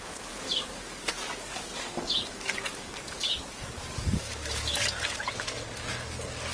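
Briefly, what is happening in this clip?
Wet mud being smeared and smoothed by hand on the rim of a clay stove, giving soft wet squelches and small clicks.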